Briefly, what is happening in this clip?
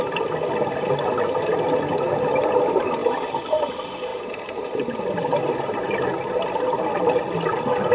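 Scuba diver breathing through a regulator underwater.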